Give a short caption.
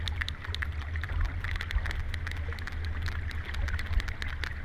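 Sperm whales clicking underwater: dense, rapid trains of sharp clicks over a steady low water rumble.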